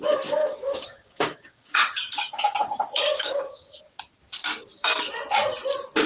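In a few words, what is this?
spoon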